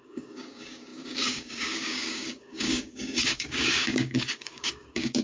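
Snap-off craft knife blade slicing through cotton rag watercolour paper along the edge of a wooden cradle board, in several drawn scraping strokes with small clicks.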